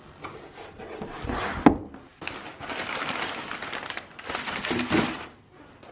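Crumpled brown kraft packing paper rustling and crinkling as it is handled inside a cardboard box, in several bursts. There is one sharp knock about two seconds in.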